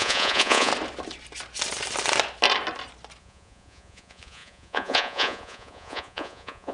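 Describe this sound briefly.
A deck of tarot cards being shuffled by hand.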